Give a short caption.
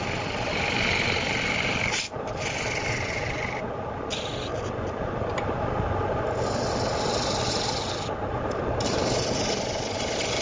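Turning tool cutting a spinning redwood vase blank on a wood lathe, a hissing, scraping cut as shavings peel off.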